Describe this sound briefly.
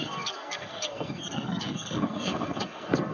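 Many wild birds chirping and calling together, short quick calls overlapping, over a low, rough, steady rumble.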